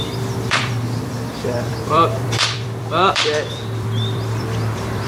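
Three sharp cracks from a patio fire with a Lynx aerosol can heating in it: one about a second in, then two more close together in the middle.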